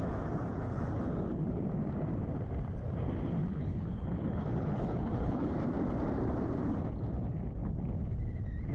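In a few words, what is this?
wind noise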